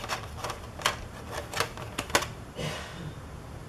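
Plastic model-kit sprues clicking and clacking as they are handled, about eight sharp light clicks over three seconds, then a brief softer rustle.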